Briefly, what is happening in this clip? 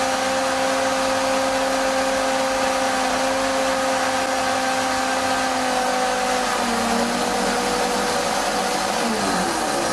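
Revoblend high-performance blender running at high speed, grinding soaked walnuts and probiotics into a paste: a loud, steady motor whine over a rush of noise.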